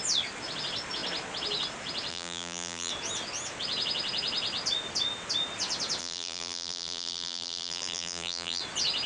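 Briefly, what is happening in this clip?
Caged canaries singing almost without pause.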